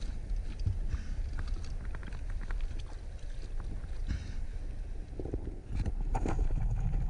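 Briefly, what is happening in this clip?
Low, steady wind-and-water rumble on an action camera's microphone, with scattered knocks and bumps from handling.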